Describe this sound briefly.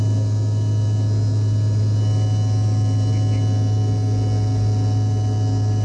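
Jet airliner's engines heard from inside the passenger cabin.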